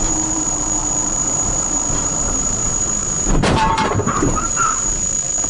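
Steady road noise with a thin high whine, then about three and a half seconds in a sudden loud crash of a vehicle collision, followed by a few brief squeals.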